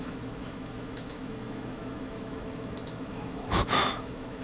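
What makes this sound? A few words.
mouse click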